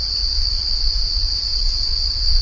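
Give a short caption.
Steady high-pitched drone of insects, probably crickets or cicadas, with wind buffeting the microphone as a low rumble.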